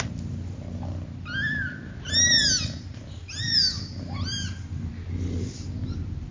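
Newborn kittens mewing while nursing: a handful of short, high, arching mews, the loudest about two and a half seconds in.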